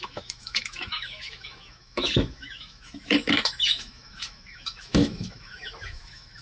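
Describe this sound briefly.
Cooking oil heating in a dry wok, crackling with scattered sharp pops, a few of them louder.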